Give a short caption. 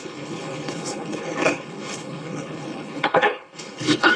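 Kitchen clatter: dishes and utensils knocking and clinking in a few sharp separate strokes.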